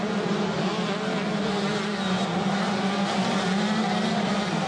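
125 cc two-stroke motocross bikes racing, their engines revving up and down as the riders work the throttle through the corners, with several engines heard at once.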